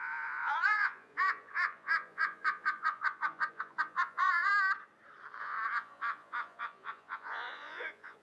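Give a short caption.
A man's villainous, maniacal laugh.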